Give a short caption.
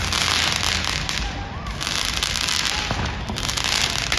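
Fireworks crackling in dense clusters of small pops, thinning out and swelling again several times.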